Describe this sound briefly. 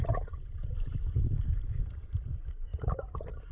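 Seawater sloshing and splashing around a camera held at the surface, with a continuous low rumble of water buffeting and many short sharp splashes.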